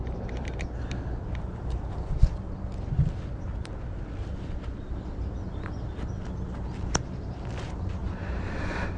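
Low outdoor rumble on the microphone with a few scattered light clicks and knocks. Rustling handling noise builds near the end as the camera is fitted to a chest mount.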